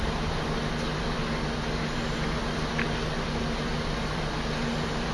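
Steady low mechanical hum with constant low tones over a rumbling noise, unchanging throughout.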